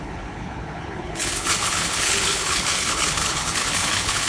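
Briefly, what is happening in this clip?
Ball nut being turned by hand from its mounting sleeve onto a ball screw, its steel balls rolling with a fine, steady rattling whir.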